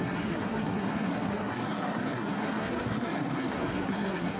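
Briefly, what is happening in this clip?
Freight train of tank cars and covered hoppers rolling past at a steady speed, steel wheels running on the rails in a continuous, even rumble.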